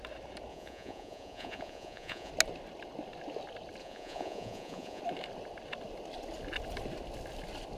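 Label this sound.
stream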